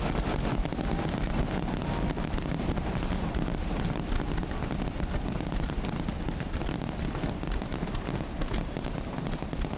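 New Year fireworks display: a dense, unbroken barrage of bangs and crackles over a deep rumble.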